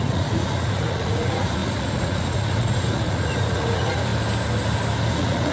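Large Komatsu crawler bulldozer's diesel engine running steadily with a strong low hum as the machine pushes a bladeful of broken rock.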